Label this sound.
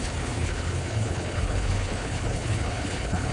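bulldozer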